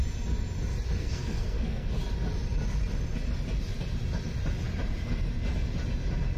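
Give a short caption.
Freight train cars rolling past close by: a steady, loud rumble of steel wheels on rail, with a few brief thin wheel squeals now and then.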